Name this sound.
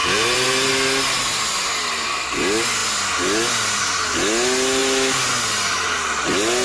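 bicycle engine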